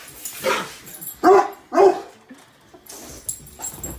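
Cane Corso barking in play at a balloon: three short, loud barks, the last two about half a second apart and the loudest.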